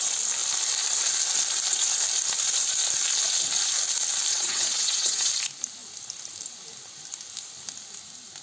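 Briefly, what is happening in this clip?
Garlic, onion and whole spices sizzling in hot oil in a steel kadai, stirred with a metal spatula.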